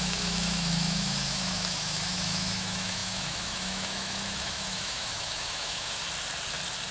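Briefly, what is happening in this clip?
Food frying in oil in a hot pan.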